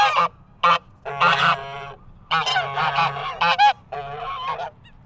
Quartier des Bruyères, Ottignies-Louvain-la-Neuve, Belgique - Unhappy geese
Near the lake, geese are unhappy of my presence. Fshhhh !
Ottignies-Louvain-la-Neuve, Belgium